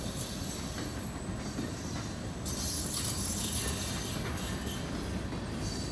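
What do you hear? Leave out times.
Freight train of hopper cars rolling past: a steady rumble of wheels on the rails, with high-pitched wheel squeal that comes and goes.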